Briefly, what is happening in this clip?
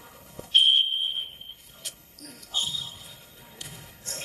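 Indoor basketball game: a basketball bouncing on the hardwood court, sneakers squeaking and players' voices calling out, echoing in a large hall.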